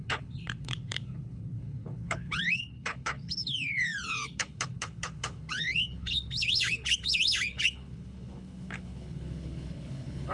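Javan myna calling: a series of sharp clicks, then whistled notes sweeping up and down, a fast run of chattering, squawky notes, a short lull, and another burst of quick notes near the end, over a steady low hum.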